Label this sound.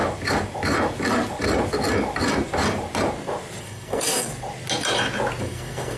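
file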